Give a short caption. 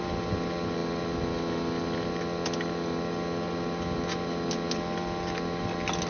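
Scattered metallic clinks and taps of a wrench working the top nut of an old rear shock absorber and of small parts being set down on concrete.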